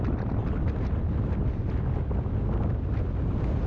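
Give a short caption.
Heavy wind buffeting on a head-mounted camera's microphone while riding a scooter at speed, loud and steady, mixed with the scooter's road and engine noise.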